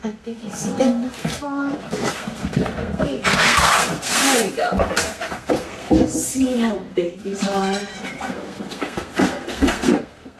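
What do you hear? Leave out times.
Cardboard box and paper packaging being handled and opened: rustling, scraping and knocking.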